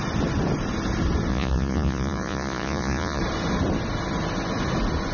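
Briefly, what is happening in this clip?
Massey Ferguson tractor's diesel engine running steadily while working the hydraulic tipper that raises a trolley loaded with sand.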